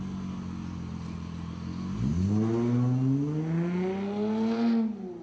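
Sports coupe engine idling, then pulling away about two seconds in and accelerating, its note rising steadily before fading quickly as the car drives off.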